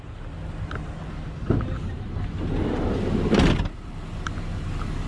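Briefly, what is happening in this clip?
Minivan engine idling steadily.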